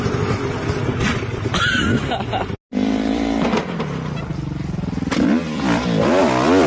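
Dirt bike engines running and revving across quick cuts between clips; near the end one engine's pitch rises and falls several times as the throttle is worked.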